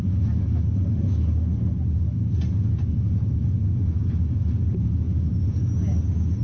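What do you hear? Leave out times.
Interior of a UIC-Z Intercity passenger coach in motion: a steady, loud low rumble of the wheels running on the rails, with a few light clicks and knocks along the way.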